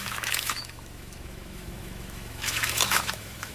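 A car's engine running slowly at low revs while its tyre rolls over and crushes things: two crunching, crackling bursts, the first just after the start lasting under a second, the second about two and a half seconds in.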